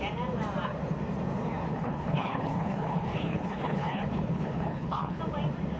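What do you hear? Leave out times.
Steady running rumble of an electric commuter train heard from inside the carriage, with indistinct voices talking over it.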